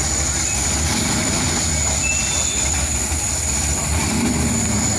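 Mud-bog pickup truck's engine idling with a steady low rumble, under crowd chatter.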